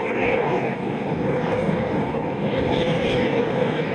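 Eurofighter Typhoon's twin EJ200 turbofan engines running steadily at taxi power as the jet rolls past, a constant engine rush with a low steady hum.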